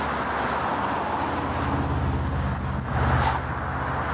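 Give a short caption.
Fast, heavy traffic on a multi-lane highway: cars passing one after another.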